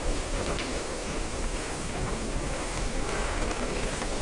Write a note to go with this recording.
shotgun, the creaking is coming from the moving rotor, then the machine starts and stops